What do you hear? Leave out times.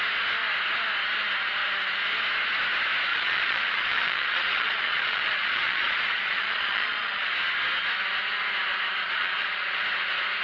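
Small camera drone's electric motors and propellers whirring, heard through its onboard microphone. The sound is loud and continuous, with a hissing rush and several humming tones that waver slightly in pitch as it manoeuvres.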